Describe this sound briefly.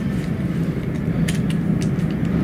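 Boeing 737-400's twin CFM56-3C1 jet engines at taxi power, a steady low rumble that grows slowly louder as the jet taxis closer.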